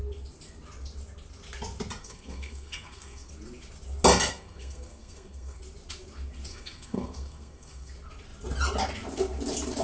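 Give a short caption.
Metal ladle clanking and scraping against a stainless steel cooking pot and plastic bowls as soup is dished out.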